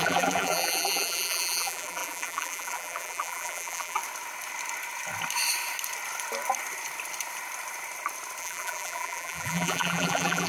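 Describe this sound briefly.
Scuba diver breathing through a regulator underwater.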